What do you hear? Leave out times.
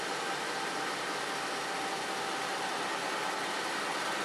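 Several MLW diesel locomotives, led by an MX627, running steadily as they pull a loaded freight train slowly forward: a continuous diesel engine sound that holds level throughout.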